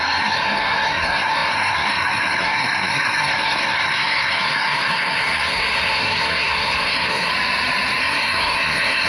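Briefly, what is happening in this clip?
Model freight train running past behind Santa Fe diesel locomotive models: a steady mechanical hum of the locomotives' motors and wheels on the track.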